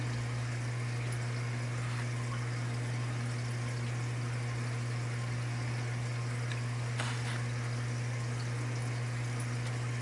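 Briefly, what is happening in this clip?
Steady low hum with an even hiss over it, unchanging throughout.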